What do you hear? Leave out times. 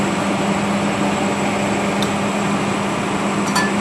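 Steel brake plates and friction discs of a backhoe loader's wet multi-disc axle brake clinking together a few times as they are handled and lifted out of the housing, over a steady machine hum.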